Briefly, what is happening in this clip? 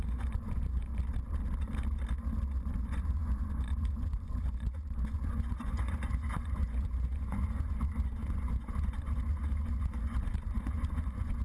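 Mountain bike ridden fast along a muddy, stony track, heard through a GoPro HD 960's microphone: a steady low rumble of wind buffeting and tyre and frame rattle, with no let-up.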